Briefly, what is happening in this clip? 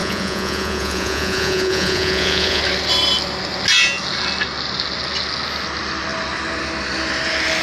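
Steady noise of road traffic, broken by about four sharp, ringing metal clanks of steel tyre levers striking a truck wheel's steel rim as the tyre is levered off for a puncture repair.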